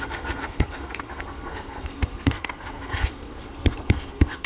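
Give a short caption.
A stylus tapping and scratching on a pen tablet during handwriting: a string of sharp, irregular clicks, some close together, with faint scratching between them.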